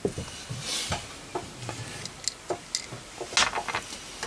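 Scattered light clicks and taps of small metal hardware being picked up and handled on a workbench, with one sharper click about three and a half seconds in.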